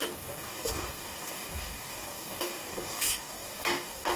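A metal spoon stirring and scraping thick masala paste in a kadhai, with several sharp clinks of spoon on pan and one short scrape over the faint sizzle of the masala frying in oil, which is being fried until the oil separates.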